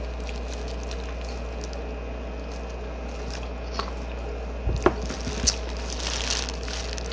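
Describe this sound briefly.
Wet eating sounds of boiled seafood being chewed and squished.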